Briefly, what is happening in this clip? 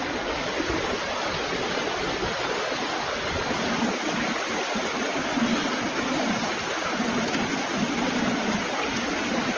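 Steady rush of a small flowing stream.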